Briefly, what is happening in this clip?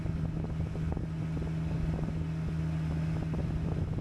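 Small fishing boat's motor running at a steady speed, a constant hum with wind noise on the microphone.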